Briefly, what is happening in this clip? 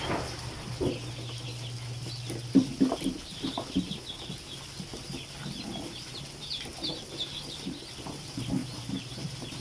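A crowded brood of ducklings peeping all at once, a dense, unbroken chorus of high cheeps, with scattered soft knocks.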